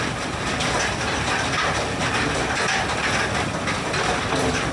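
Rain and sleet falling on a tin roof: a steady hiss of drops with irregular sharp ticks of pellets on the metal, the loudest about three seconds in.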